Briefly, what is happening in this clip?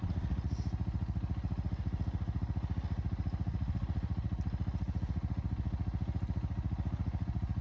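ATV engine idling steadily, an even, fast low pulsing.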